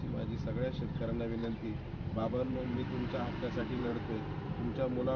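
A man speaking in Marathi, over a steady low rumble.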